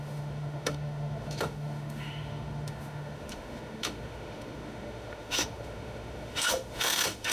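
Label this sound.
cordless drill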